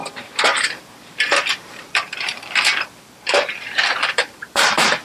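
Small metal carburettor parts clinking and rattling as someone rummages through a small box of parts, in a string of short clicks with two sharper clicks close together near the end.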